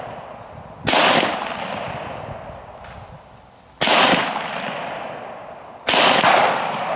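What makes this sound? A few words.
pistol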